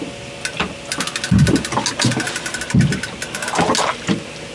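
Rapid clicking from a boat fishing reel and several dull knocks on a small boat's deck, the loudest about one and a half seconds in and again about three seconds in, as an angler winds down and strikes into a bite.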